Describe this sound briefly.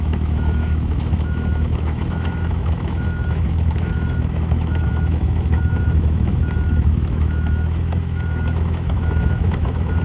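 Komatsu PC30 mini excavator's diesel engine running.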